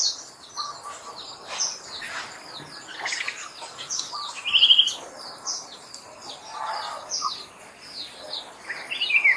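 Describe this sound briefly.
Birds chirping and twittering throughout, short high calls overlapping one another, with a few louder high calls standing out.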